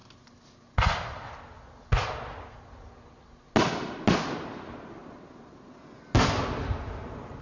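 Aerial firework shells going off: five sharp bangs, two of them close together in the middle, each trailing off in a rolling echo.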